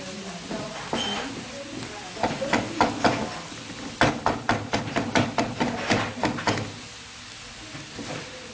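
Chopped vegetables sizzling in oil in a frying pan, stirred with a wooden spatula. A quick run of scrapes and knocks against the pan comes in the middle, from about two and a half to six and a half seconds in.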